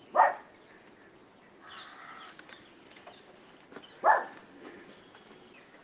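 A bird calling: two short, loud calls about four seconds apart, with softer calling around one and a half seconds in.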